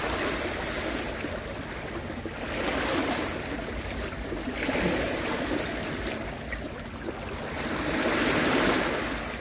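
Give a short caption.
Ocean waves breaking on a shore.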